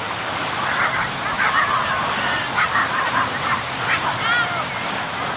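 A single short animal call about four seconds in, its pitch rising then falling, over steady beach background noise with faint distant voices earlier on.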